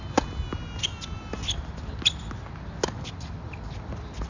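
A tennis serve and the rally after it on a hard court: sharp pops of racket strings striking the ball, with ball bounces, several times a second or so apart.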